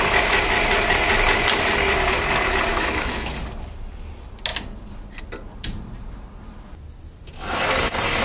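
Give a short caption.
Benchtop metal lathe spinning a four-jaw chuck: a few light clicks.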